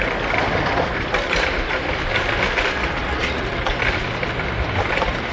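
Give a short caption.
Steady rumble of a city street ride with a few sharp knocks and rattles.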